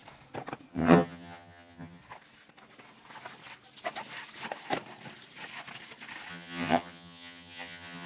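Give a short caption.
Dishes being washed by hand in a stainless steel sink: plastic bowls knocking against the sink and a pan.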